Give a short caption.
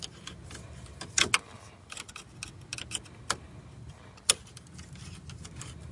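Small screwdriver clicking, tapping and scraping against a radiator hose clip and the metal and plastic around it as it is pried loose: irregular sharp clicks, a few louder ones, over a low steady hum.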